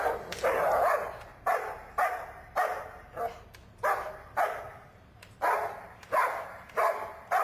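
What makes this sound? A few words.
dog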